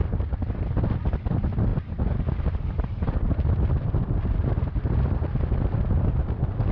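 Wind buffeting the microphone of a moving car, a steady, heavy low rumble with road and vehicle noise under it.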